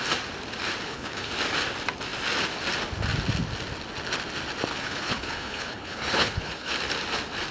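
Plastic vapor-barrier sheeting crinkling and rustling as it is pulled out and unfolded, in irregular crackly rushes.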